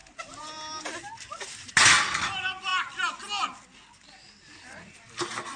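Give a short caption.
Men shouting and calling out from the sidelines in separate loud shouts with quieter gaps between.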